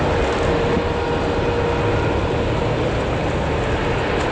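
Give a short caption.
An Airbus A321neo's two Pratt & Whitney PW1100G geared turbofan engines at takeoff thrust through the takeoff roll, lift-off and climb-out: steady, loud jet noise with a steady humming tone running through it.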